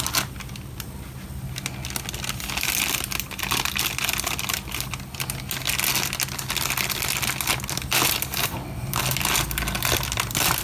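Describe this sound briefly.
Plastic and foil packaging being torn open and unwrapped by hand, crinkling and rustling irregularly.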